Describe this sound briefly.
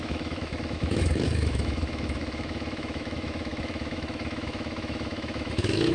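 Four-stroke single-cylinder dirt bike engines: one idles steadily close by while a Yamaha TT-R230 is revved in short throttle bursts as it climbs a rutted ledge.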